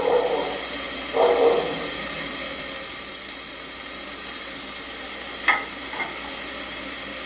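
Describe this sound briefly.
Bacon-wrapped chicken fillet sizzling steadily in a lidded grill pan as it finishes cooking, with several short louder spits and one sharp click.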